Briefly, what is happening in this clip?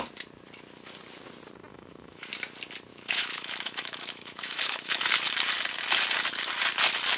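Plastic packaging crinkling as hands unwrap a watch: scattered crackles of bubble wrap being opened.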